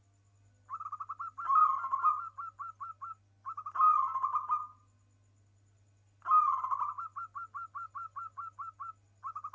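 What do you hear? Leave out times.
Zebra dove (perkutut) singing, local 'warung kebek' style.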